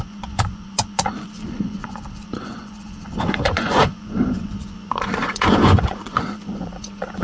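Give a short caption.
Small clicks and light knocks from handling a glazed ceramic figurine while swabbing old glue off it with a cotton bud, over a faint steady hum.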